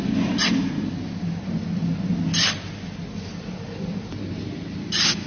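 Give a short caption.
Small metal-bladed hand shovel digging and scraping damp sand.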